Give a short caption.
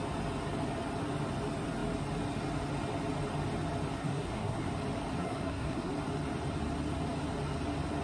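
Steady hiss and low rumble of a stainless steel saucepan of water heating on the stove, small bubbles forming before the boil.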